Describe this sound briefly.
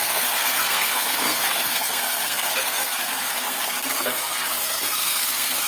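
Green chillies sizzling in hot mustard oil in a metal kadhai, a steady hiss just after they go into the oil.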